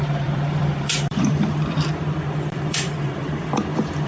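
Four sharp metallic clicks and taps as a screwdriver is fitted to and works the screws of the control plate on a Sony G3 speaker cabinet, the second and third the loudest with a brief ring. A steady low hum runs underneath.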